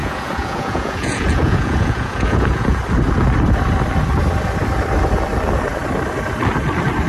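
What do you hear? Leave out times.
Diesel engines of a Komatsu excavator and a tri-axle dump truck running.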